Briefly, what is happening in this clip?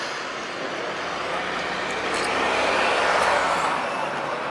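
A vehicle passing by.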